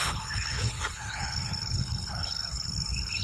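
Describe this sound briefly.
Forest ambience: a steady high-pitched insect trill that breaks off a few times, with a few faint short calls and scattered small clicks.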